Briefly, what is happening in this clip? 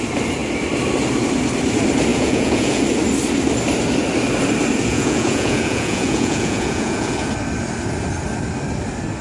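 CPTM 8500-series electric multiple unit pulling away from a station.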